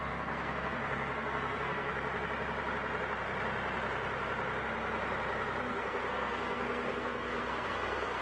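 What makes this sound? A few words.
wheel loader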